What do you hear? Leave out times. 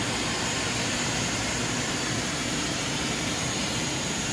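Plastic sheet extrusion line running: a loud, steady mechanical roar of motors and fans.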